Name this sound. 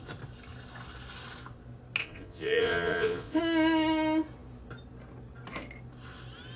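human voice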